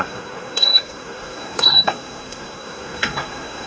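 Two short, high beeps about a second apart from an induction cooktop's touch control panel as its setting is pressed.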